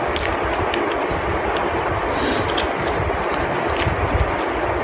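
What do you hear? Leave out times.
Sony MDR-ZX110A plastic on-ear headphones being handled and turned over: scattered light clicks, scrapes and rustles over a steady background hiss.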